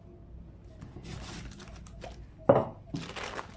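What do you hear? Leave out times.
Baking paper rustling and crinkling as rolled dough is cut with the rim of a drinking glass.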